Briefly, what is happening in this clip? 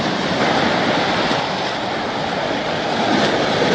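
Small waves breaking and washing on a shingle beach in a steady surge that swells and eases, with wind buffeting the microphone.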